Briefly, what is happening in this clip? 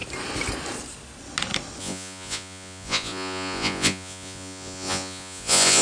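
Small metal parts and a screwdriver clinking and scraping as an aluminium knurling tool is assembled by hand.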